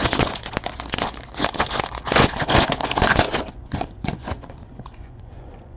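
Foil trading-card pack wrapper crinkling and tearing as it is slit open and peeled off the cards, dying away to a few rustles after about four seconds.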